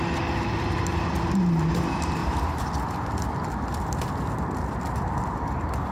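Reindeer walking on a half-gravel, half-mud paddock: scattered sharp clicks and steps from its hooves and feet, irregular in timing. A short low voice-like sound comes just before one and a half seconds in.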